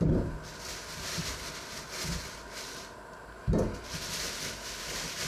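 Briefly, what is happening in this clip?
Thin plastic bag crinkling as a hand rummages in it.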